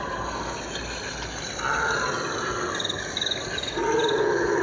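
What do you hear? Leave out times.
Recorded dinosaur roars and growls played from an outdoor loudspeaker beside the path: four drawn-out calls.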